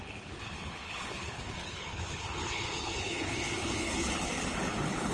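Jet engines of a twin-engine airliner on final approach with landing gear down, passing low overhead. The roar grows louder toward the end while its pitch falls as the plane goes over.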